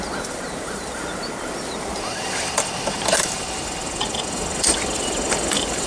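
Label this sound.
control console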